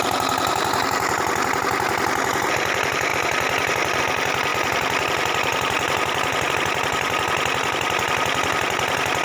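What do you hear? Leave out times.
Small single-cylinder diesel engine of a pump set running steadily with a fast, even knocking beat as it drives a water pump.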